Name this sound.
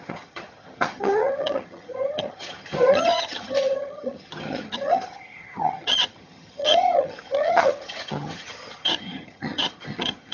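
pages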